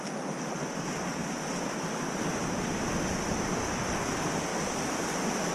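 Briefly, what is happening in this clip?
Whitewater rapids rushing and churning steadily around an inflatable raft.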